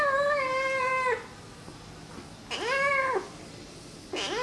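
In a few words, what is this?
kitten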